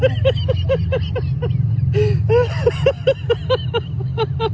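A woman laughing in a fast run of short, high-pitched bursts, about four a second, over the steady low rumble of a car's running engine.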